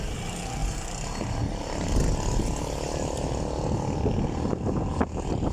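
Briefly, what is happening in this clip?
Engine and road noise from a vehicle driving along a street, a steady low rumble.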